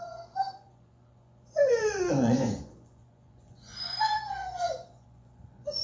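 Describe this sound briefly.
Young German Shepherd whining in long, high drawn-out whines that fall in pitch.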